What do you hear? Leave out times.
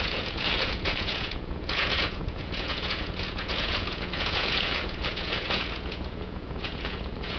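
Thin clear plastic bag crinkling and rustling in irregular bursts as it is pulled and worked open around a plastic toy.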